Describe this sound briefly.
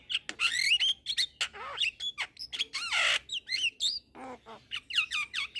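A young male Javan myna sings in rapid runs of sharp clicking and chattering notes mixed with harsh squawks and short whistled phrases.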